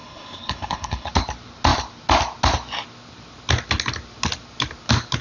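Typing on a computer keyboard: a run of irregular keystrokes, a few of them louder than the rest.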